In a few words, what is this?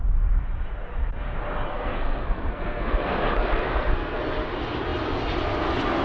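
jet airliner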